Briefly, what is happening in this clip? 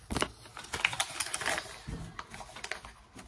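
Paper banknotes being flicked and counted by hand.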